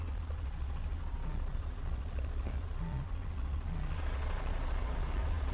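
MAN lorry's diesel engine running with a steady low drone, heard from inside the cab.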